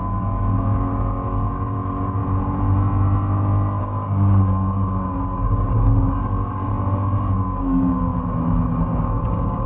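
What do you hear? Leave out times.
Race car engine heard from inside the open, caged cockpit at speed on track. Its pitch climbs and drops again and again with throttle, and the loudness dips several times along the way.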